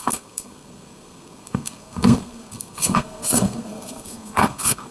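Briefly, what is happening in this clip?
Hard pieces of baked clay pot, coated in dried white khadi chalk paste and clay crumbs, crunching and cracking in a series of sharp snaps.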